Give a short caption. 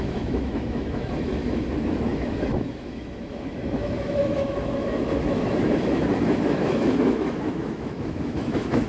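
Freight train of tank cars and covered hoppers rolling past at close range.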